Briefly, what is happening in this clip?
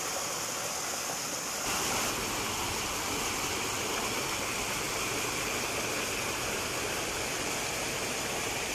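Steady rushing of a river flowing over rocks.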